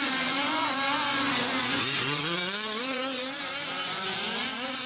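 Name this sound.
RC car engine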